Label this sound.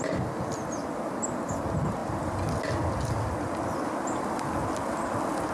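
feeder lid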